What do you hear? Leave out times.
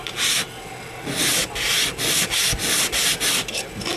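A plastic model-kit wall piece rubbed back and forth on a flat sheet of sandpaper.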